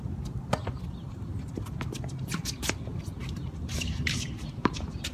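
Tennis rally: sharp pops of rackets striking the ball, a few seconds apart, with smaller ticks between them.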